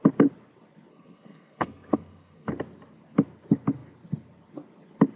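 Computer mouse clicking: about a dozen short, sharp clicks spread over the few seconds, many of them in quick pairs like press-and-release or double-clicks.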